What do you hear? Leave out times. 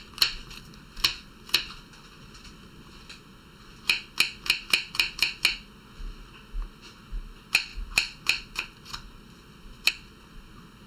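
Small paring knife chopping garlic cloves on a wooden cutting board.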